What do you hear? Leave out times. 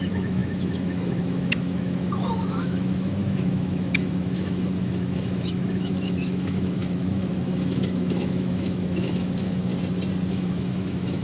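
A steady low mechanical hum, with a few faint, short bird chirps over it and three sharp clicks.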